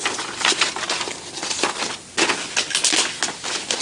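Paper rustling as homework sheets are slid into the pocket of an accordion file folder, a string of irregular rustles and scrapes with the loudest about three seconds in.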